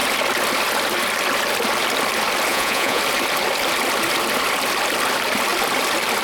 Sound effects > Natural elements and explosions
Sound of a New Hampshire river flowing
stream, brook, river, water